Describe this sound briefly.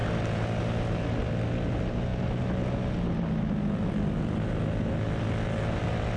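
Clone kart's single-cylinder four-stroke engine running hard on track.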